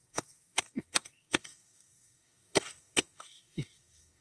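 A small hand tool digging and scraping into loose, gritty soil: about nine short, sharp scraping strokes, a quick run of them in the first second and a half, a pause, then a few more about three seconds in.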